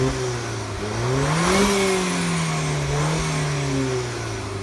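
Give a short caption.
Alfa Romeo Giulietta QV's 1750 TBi turbocharged four-cylinder, heard at the tailpipe, revved repeatedly at a standstill, its pitch rising and falling several times. After a cut.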